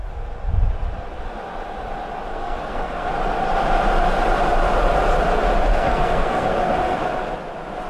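Recorded city noise played back by the interactive installation as hands press into its stretchy surface: a steady rumble and hiss. It fades in at the start, grows louder over the first few seconds and eases a little near the end.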